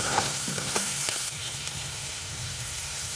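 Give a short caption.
Chopped vegetables sizzling in hot oil in a pan while a spatula stirs them, with frequent scrapes and knocks against the pan.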